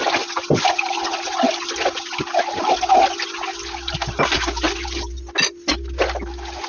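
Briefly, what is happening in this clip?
Water running and splashing, with irregular clatters and knocks and a faint steady hum underneath.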